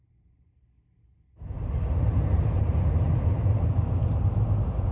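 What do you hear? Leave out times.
A faint low hum.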